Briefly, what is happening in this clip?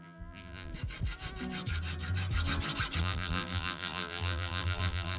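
A hand hacksaw cuts through the leg of a Pletscher bicycle center stand clamped in a bench vise.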